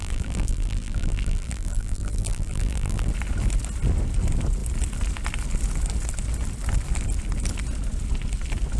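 Wind rumbling on the microphone of a camera riding on a bicycle on a gravel track, with scattered clicks and rattles from the tyres on gravel and the bike jolting over the rough surface.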